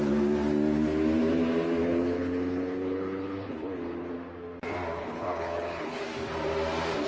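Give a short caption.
Race car engine running at high revs.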